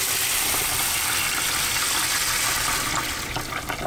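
Tap water poured from a large glass jar into a rice cooker pot onto dry rice and spirulina, a steady splashing pour that thins to a few drips and splashes near the end.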